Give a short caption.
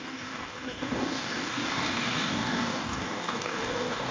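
Victorian Shanks "Reliable" cast-iron cistern being flushed by its weight-block mechanism.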